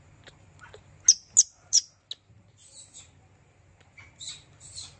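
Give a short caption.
Baby monkey giving a string of short, high squeaks.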